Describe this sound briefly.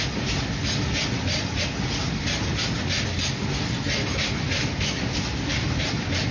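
Loaded open goods wagons of a long freight train rolling past close by: a steady low rumble with a rapid, regular clickety-clack of steel wheels on the rails.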